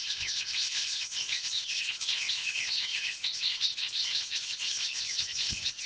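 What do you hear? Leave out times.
Dense, loud chorus of many small songbirds chirping and whistling over one another: a mixed bird-lure recording combining bulbuls and flycatchers.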